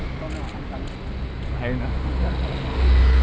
Sec, Yuanshan Rd., Yuanshan Township - walking on the Road
walking on the Road, Traffic Sound, Various shops sound
Sony PCM D50+ Soundman OKM II
Yuanshan Township, Yilan County, Taiwan